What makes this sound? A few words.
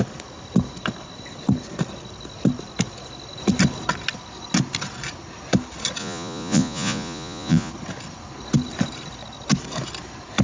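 hand tool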